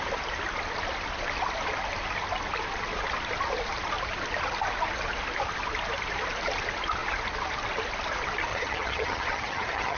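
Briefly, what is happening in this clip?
Running stream: a steady, even trickling and burbling of water that never stops, with a faint low hum underneath.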